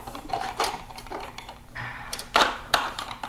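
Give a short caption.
Ribber of a circular sock knitting machine being seated and fitted by hand: irregular small clicks and taps of plastic and metal parts.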